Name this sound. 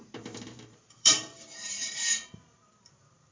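spatula scraping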